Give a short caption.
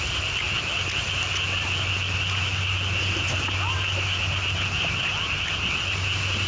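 Close-up chewing and eating sounds with a few light clicks, over a steady high-pitched chorus of calling animals.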